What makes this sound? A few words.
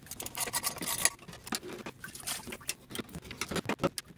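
hand tools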